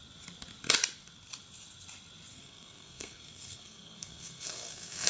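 Parts of a phone bumper frame being handled and fitted: one sharp click about half a second in, a few lighter clicks, then a longer scraping rub near the end.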